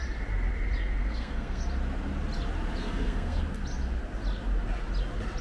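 Small birds chirping: short, high, falling chirps repeating irregularly, about twice a second, over a steady low outdoor rumble.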